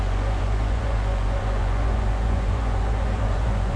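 Steady low hum with a faint even hiss: background room noise.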